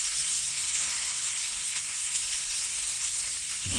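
Duck breast sizzling in a hot frying pan as its edges are seared: a steady frying hiss.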